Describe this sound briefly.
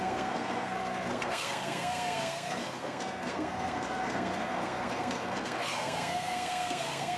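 Firewood processor's engine and hydraulics running under load with a steady whine, as its hydraulic piston-motor saw cuts logs and the log is fed forward.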